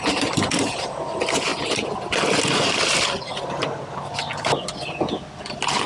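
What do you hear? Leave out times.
Metal clicks, clinks and rattles of a sheet-metal mailbox door and its cam lock being handled and worked on with locking pliers at the lock's nut during a lock replacement.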